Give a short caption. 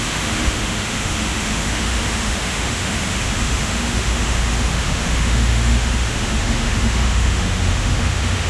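Steady rushing noise of water running and falling over artificial rocks into a garden pond, with a low, uneven wind rumble on the microphone.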